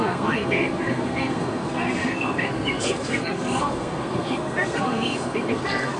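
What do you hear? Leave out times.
A talk-radio voice plays over the steady drone of a car driving in town, heard from inside the car.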